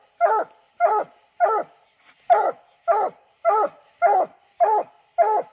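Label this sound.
dog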